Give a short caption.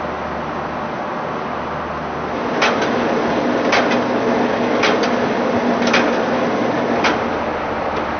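Steady running noise of workshop machinery.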